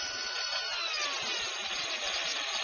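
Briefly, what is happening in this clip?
Bosch PSB corded drill running steadily with a paddle mixer, stirring clay casting slip in a bucket.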